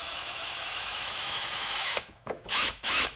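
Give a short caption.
Cordless drill-driver run in a series of short bursts, driving fixings into the wall board to mount a unit.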